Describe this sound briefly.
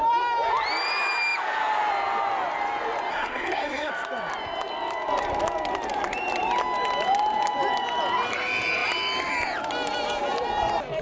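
A crowd of football fans cheering a goal: many voices shouting and whooping with long drawn-out yells.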